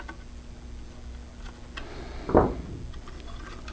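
Near-quiet room with faint handling of small plastic bracket parts: a few light clicks and one soft, short thump about two and a half seconds in.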